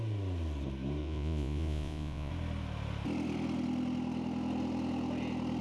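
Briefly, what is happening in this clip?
Turbocharged Mazdaspeed Protege5 2.0 L four-cylinder revved through a custom straight-pipe exhaust with no back pressure. A few blips come first.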